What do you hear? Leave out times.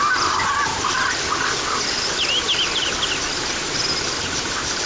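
Bush ambience: bursts of bird calls, short sweeping notes, come in three groups.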